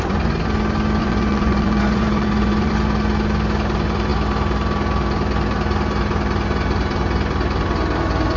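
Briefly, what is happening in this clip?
BÄR tail lift's electro-hydraulic pump running steadily as it raises the chequer-plate platform and folds it up closed.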